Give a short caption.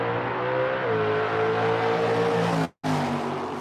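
Drag race car engines at full throttle, their pitch climbing as they pull away, heard in three short stretches that break off and start again abruptly.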